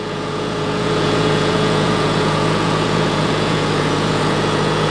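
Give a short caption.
Mobile roll-packer waste compactor running steadily as it manoeuvres on its wheels: an even engine and drive hum with a few steady tones.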